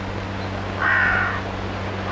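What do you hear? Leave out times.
A crow cawing.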